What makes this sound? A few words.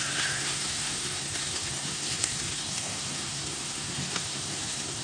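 frying food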